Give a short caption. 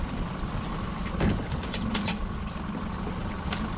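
Small fishing boat's engine running steadily at idle while a crab pot is hauled aboard, with a few short knocks from the pot and gear.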